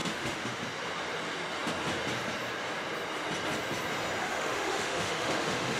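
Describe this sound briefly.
Container wagons of a Pacific National freight train rolling past, with the steady rumble of the wheels and repeated clusters of clickety-clack as each set of bogies crosses the rail joints.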